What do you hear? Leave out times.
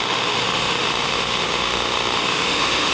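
Power drill running steadily, boring a 1-inch paddle bit on an extension down through a foam boat fender.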